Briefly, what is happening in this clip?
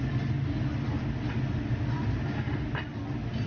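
Steady low rumbling background noise of a Korean barbecue restaurant, with a few faint clicks of chopsticks on the tableware.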